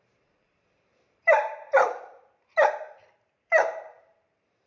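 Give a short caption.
Saint Bernard puppy barking in play.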